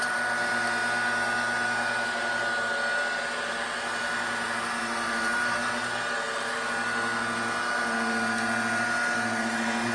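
1990s Dirt Devil Handy Zip corded handheld vacuum running steadily over carpet with its rotating brush bar, a constant high motor whine over a lower hum, with a brief tick of debris being sucked up right at the start.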